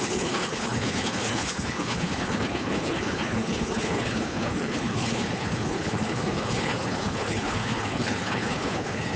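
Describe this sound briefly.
Intermodal freight train of flatcars loaded with highway trailers rolling steadily past close by, its wheels running on the rails.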